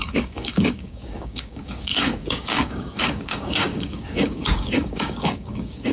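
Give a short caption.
Close-up eating sounds of a person eating noodles with her hands: chewing and sucking in strands of noodles, with many sharp wet mouth clicks at an irregular pace.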